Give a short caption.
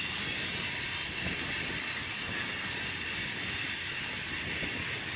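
A train rolling past: a steady rumble of wheels on the rails with a continuous high-pitched squeal or screech over it.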